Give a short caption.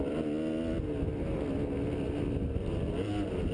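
Dirt bike engine heard up close from the rider's own bike, running continuously with its pitch rising and falling as the throttle is worked, with a few quick revs in the later part.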